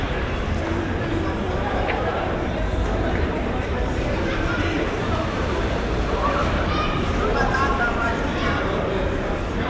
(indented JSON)
{
  "title": "Rue Philippe II, Uewerstad, Luxembourg - weekend ambience",
  "date": "2014-07-04 21:30:00",
  "description": "pedestrian area, Rue Philippe II, many teenagers are gathering here\n(Olympus LS5, Primo EM172)",
  "latitude": "49.61",
  "longitude": "6.13",
  "altitude": "303",
  "timezone": "Europe/Luxembourg"
}